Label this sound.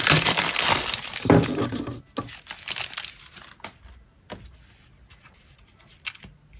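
plastic wrapping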